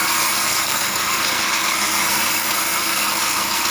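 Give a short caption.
Engine-driven band sawmill running with a steady mechanical drone as its blade cuts through a large, heavy log.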